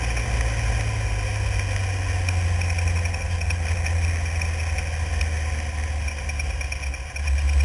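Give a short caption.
Single-seater formula car's Renault engine running at speed on track, heard onboard with a heavy low rumble of wind on the microphone from the open cockpit. The engine pitch rises and falls as the car accelerates and slows.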